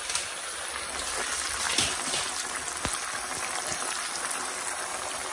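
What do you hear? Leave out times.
Marinated boneless chicken bubbling and sizzling in its juices in a wok, with a few faint clicks.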